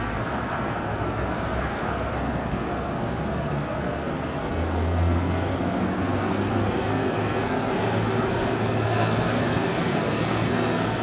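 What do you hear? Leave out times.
Steady night-time city traffic noise.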